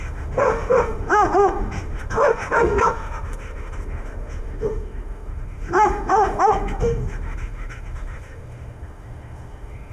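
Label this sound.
dog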